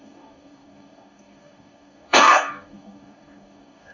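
A single loud cough about two and a half seconds in, over a quiet room with a steady low hum.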